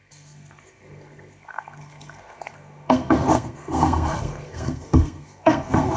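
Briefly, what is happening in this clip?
Wooden spoon stirring penne through tomato sauce in a pan.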